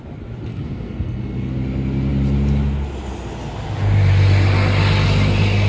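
Engine of heavy construction machinery at a railway modernisation site, revving up, easing off about three seconds in, then running loud and steady at higher revs from about four seconds in.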